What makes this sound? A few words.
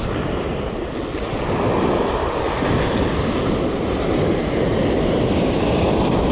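surf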